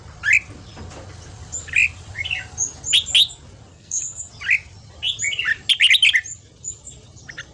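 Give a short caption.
Red-whiskered bulbuls singing and calling in rapid, dense runs of short sharp chirps and quick whistled phrases.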